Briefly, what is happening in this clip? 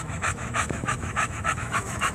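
English bulldog panting with its mouth open, in a quick, even rhythm of breaths.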